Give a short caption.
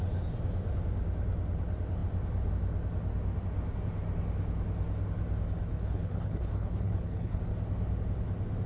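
Scania R520 truck heard from inside the cab at highway speed: a steady low engine drone under tyre and road noise.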